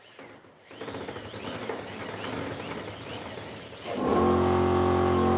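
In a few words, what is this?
electric drill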